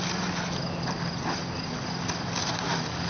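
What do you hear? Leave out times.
Hoofbeats of a horse being led at a walk on a dirt arena: irregular soft steps, with the handler's footsteps alongside.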